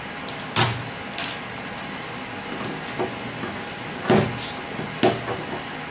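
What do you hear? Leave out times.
Scattered clicks and knocks of a Phillips screwdriver working screws out of a PLC's plastic back cover, with the small screws and the unit being handled and set down on a wooden desk. About eight short knocks.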